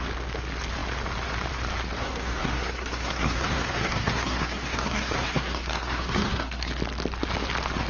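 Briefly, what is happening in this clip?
Clear plastic bag of individually wrapped candies being squeezed and kneaded by hand, giving a continuous dense crinkling and crackling of plastic.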